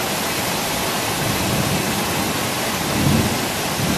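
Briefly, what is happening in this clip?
Steady heavy rain hissing throughout.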